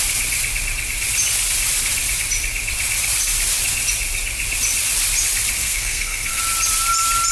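Eastern whipbird: near the end the male's long, steady whistle note starts, the lead-in to its whip-crack. Behind it runs a steady high trilling buzz, with faint chirps of other birds.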